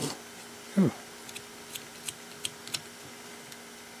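Light clicks and taps of plastic blender parts and wire clips being handled, with one louder knock about a second in, over a faint steady hum.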